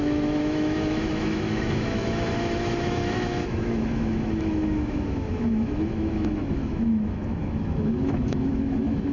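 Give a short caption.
Nissan Skyline R32 GT-R's twin-turbo straight-six driven hard on a race circuit, heard from inside the cabin. The engine note climbs and holds high, with several quick drops and recoveries as the driver shifts and lifts, over steady road and wind noise.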